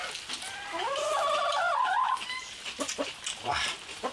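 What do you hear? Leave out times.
Chickens clucking and cackling.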